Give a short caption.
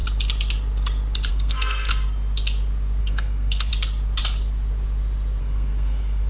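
Computer keyboard typing: a quick run of keystrokes.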